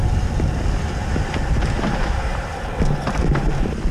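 Hardtail mountain bike rolling down a dirt forest trail, with the irregular knocks and rattles of the bike over roots and bumps, busiest about three seconds in, under wind rumbling on the microphone.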